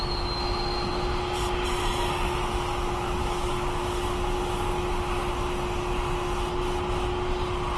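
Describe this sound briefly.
A machine running steadily with a constant hum.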